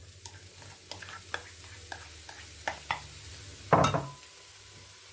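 Sliced leeks tipped into a hot oiled non-stick pan and stirred with a spatula: a steady sizzle with scattered clicks and scrapes of the spatula against the pan, and one louder knock about three and a half seconds in.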